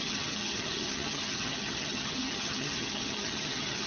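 Bathtub faucet running steadily, filling a tub heaped with bubble-bath foam.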